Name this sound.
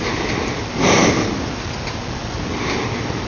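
sniff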